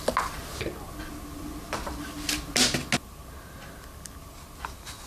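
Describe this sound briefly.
Spatula stirring a gypsum-like casting compound in a plastic cup.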